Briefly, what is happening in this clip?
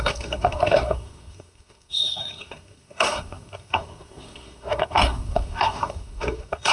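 Scattered small clicks and scrapes of a thin pointed tool prying a cover plate off the plastic underside of a toy jeep, with a few sharper snaps as the plate comes loose.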